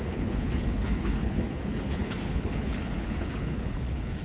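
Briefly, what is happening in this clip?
New York City subway train running through a tunnel: a steady low rumble with a few faint clicks.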